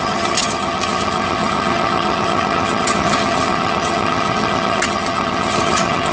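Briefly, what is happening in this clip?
Small hand nippers snipping flower stalks and a dead twig off a pieris japonica cutting.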